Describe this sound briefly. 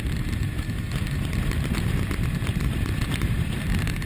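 Wind rushing over the microphone on a moving 2001 Kawasaki ZX-6R sport bike.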